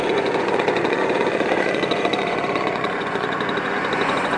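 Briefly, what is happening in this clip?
Simson Star moped's 50 cc single-cylinder two-stroke engine idling steadily with the bike at a standstill.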